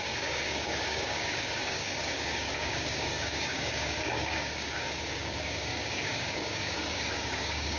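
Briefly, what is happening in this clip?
Whole bakoko (sea bream) frying in hot oil in a pan.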